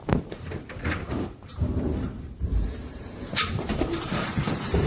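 Horizontal window mini blinds being handled, the slats clicking and rattling against each other, with one sharp clack about three and a half seconds in.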